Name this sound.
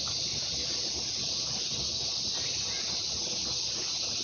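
cicada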